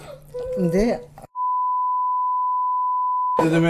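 Laughing talk cut off about one and a half seconds in by an edited-in censor bleep: one steady, high, pure beep of about two seconds over total silence, blanking out a spoken word. It stops abruptly and the talk resumes.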